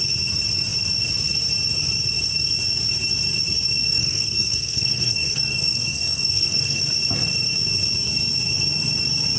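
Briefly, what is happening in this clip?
Cicada chorus.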